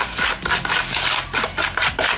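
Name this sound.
spoon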